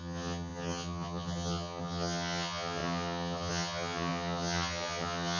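Kawasaki KRR 150 two-stroke motorcycle engine running through an aftermarket exhaust. About two seconds in it is revved in quick throttle blips, about two a second, each rising in pitch and dropping back.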